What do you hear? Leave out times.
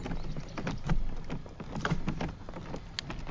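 Plastic sit-on-top kayak, a Hobie Outback, being launched and paddled.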